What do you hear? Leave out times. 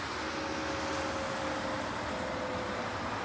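Semi-trailer trucks passing on a motorway.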